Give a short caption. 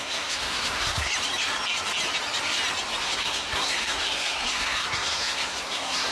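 A flock of birds chirping in a tree: many short calls overlapping in a dense, continuous chorus.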